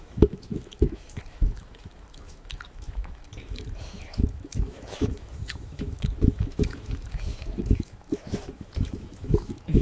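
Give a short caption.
Chewing and mouth sounds of two people eating rice and kidney-bean curry by hand, with the squish of fingers mixing the rice into the curry: a dense run of short, irregular smacks and clicks.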